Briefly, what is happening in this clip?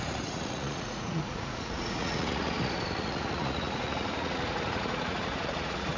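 New Holland farm tractor's diesel engine running steadily as the tractor drives up close.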